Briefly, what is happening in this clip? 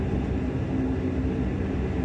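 Cabin noise of a Bombardier Q400 on the ground after landing: its two Pratt & Whitney PW150A turboprop engines and propellers running steadily, a low rumble with a constant hum.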